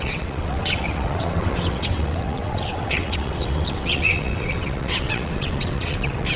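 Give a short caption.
A shrike singing: short chirps and call notes at irregular intervals.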